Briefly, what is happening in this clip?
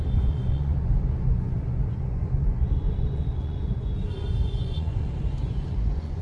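Inside a Maruti Ignis driving in city traffic: a steady low rumble of its 1.2-litre four-cylinder petrol engine and tyre noise.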